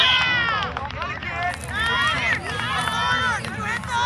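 A referee's whistle blast cuts off just after the start, then players and spectators shouting and calling out across the field, several voices at once.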